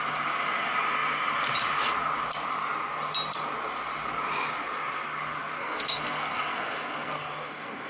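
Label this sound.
pliers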